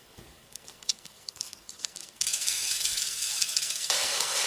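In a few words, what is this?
ratchet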